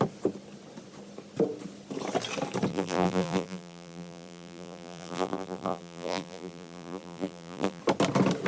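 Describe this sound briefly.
Boxes being handled and pushed onto a shelf: scattered taps, knocks and scrapes.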